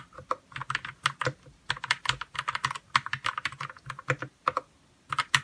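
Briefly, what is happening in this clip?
Typing on a Royal Kludge RK61 mechanical keyboard with lubed red linear switches and stabilizers lubed with Krytox 205g0.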